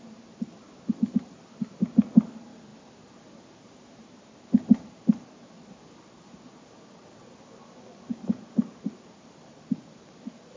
Lithuania, Utena, woodpecker in soundscape
woodpecker in village soundscape